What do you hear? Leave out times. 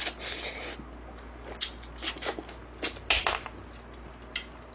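Close-miked eating sounds: irregular wet mouth smacks, chewing and short slurps as a mouthful of galbi jjamppong (spicy noodle soup with beef short rib) is eaten with chopsticks.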